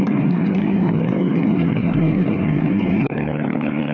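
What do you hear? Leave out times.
Engine of a homemade single-seat helicopter running steadily as it lifts off and hovers just above the ground.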